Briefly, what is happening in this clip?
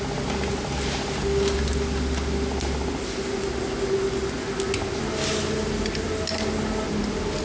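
Small model-kit parts handled and fitted together by hand: a few faint, sharp clicks.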